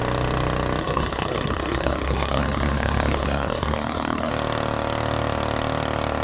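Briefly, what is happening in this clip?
Long-tail mud motor powered by a 212cc Predator single-cylinder engine, running steadily at speed on a jon boat, with the rush of water from the wake.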